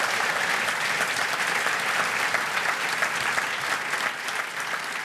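Audience applauding: many hands clapping in a steady, dense patter that eases off slightly near the end.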